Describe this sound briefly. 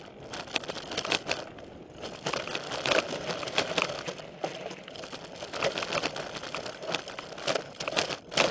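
Specialized Stumpjumper mountain bike descending a dirt trail: the knobby front tyre crunching over dirt and sticks while the bike rattles and clatters over bumps.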